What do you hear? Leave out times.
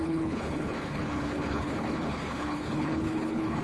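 Armored military truck's diesel engine and drivetrain running steadily as it drives across dirt, picked up by a hood-mounted microphone, with a tone that wavers slightly.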